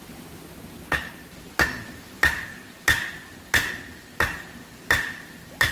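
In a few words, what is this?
wood chopping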